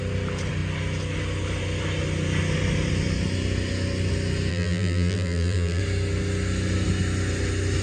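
GMC Topkick pumper fire truck's engine idling steadily, a low, even running tone.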